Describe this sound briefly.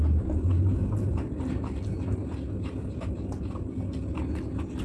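Chewing and lip smacking of a person eating rice and curry, with many quick mouth clicks.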